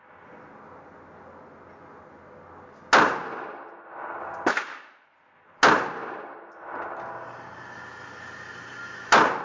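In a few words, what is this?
pistol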